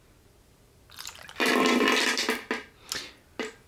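Water poured from a plastic bottle into a silicone funnel: a splashing pour starts about one and a half seconds in and lasts about a second, followed by a few short splashes or drips.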